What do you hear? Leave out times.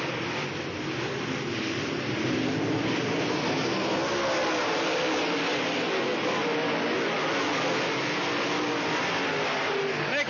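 Dirt late model race cars' V8 engines running at speed around a dirt oval, a loud, steady blend of engine noise.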